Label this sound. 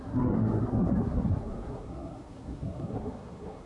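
thunder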